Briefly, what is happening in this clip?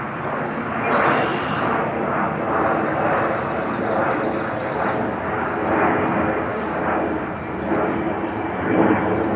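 Loud, steady drone of an aircraft passing over.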